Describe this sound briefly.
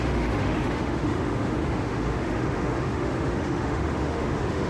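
Diesel freight locomotives running, a steady low rumble.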